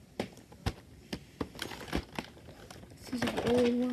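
A plastic VHS case being handled: a series of sharp clicks and taps with some crinkling. A voice starts about three seconds in.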